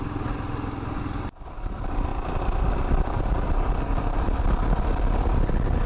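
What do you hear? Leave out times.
Motorcycle being ridden along a road: the engine runs steadily under heavy low wind rumble on the microphone.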